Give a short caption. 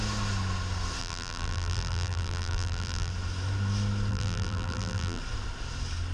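Motorboat engine running under way.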